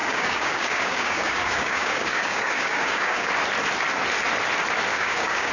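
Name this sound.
audience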